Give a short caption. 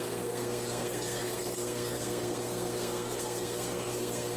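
Steady hum of running aquarium equipment with a constant trickle of water, and a few faint small splashes and ticks from a tilapia being dunked by hand in a plastic tub of water.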